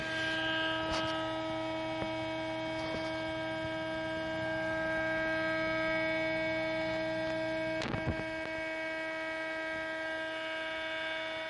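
Z-axis stepper motor of a 3018 CNC router lowering the spindle slowly at 24 mm per minute: a steady whine of several held pitches that stops at the end as the bit reaches the surface of the stock. A single sharp knock about eight seconds in.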